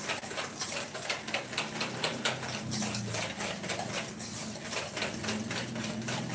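Wire whisk beating egg yolks and sugar in a stainless steel bowl, clicking against the metal in a fast, even rhythm of several strokes a second. The yolks are being whisked until pale. A low steady hum lies underneath.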